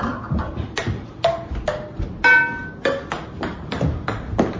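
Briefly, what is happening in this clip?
A ping-pong ball bouncing down carpeted stairs and over wooden stools and a wooden floor.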